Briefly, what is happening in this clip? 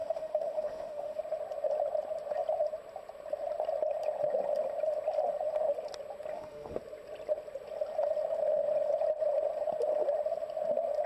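Muffled underwater sound recorded by a submerged camera.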